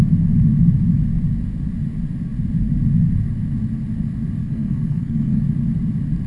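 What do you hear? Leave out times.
Heavy truck traffic on a highway grade.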